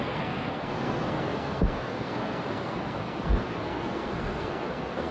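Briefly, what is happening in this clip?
Steady rush of flowing water, a hill stream or waterfall.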